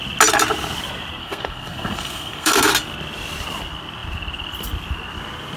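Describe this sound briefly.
Metal and plastic camping cook-kit gear (gas stove, fuel canister, tin box) being set down piece by piece on a wooden table: a few light clicks.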